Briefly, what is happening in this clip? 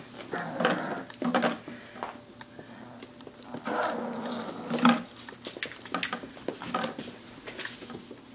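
Very young Soft Coated Wheaten Terrier puppies barking and growling in play, short irregular calls from several pups at once, with brief lulls.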